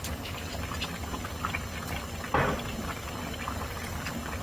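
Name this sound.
boiling stew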